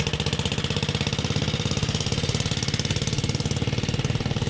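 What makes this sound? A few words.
motorcycle engine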